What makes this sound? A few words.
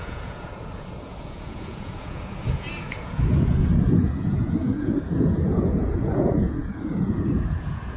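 wind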